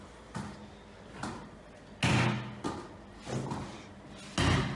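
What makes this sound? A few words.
impacts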